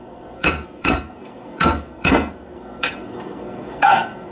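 White spoon knocking against the side of a glass mixing bowl: four sharp clinks with a short ringing tone in the first two and a half seconds, then two fainter knocks about three and four seconds in.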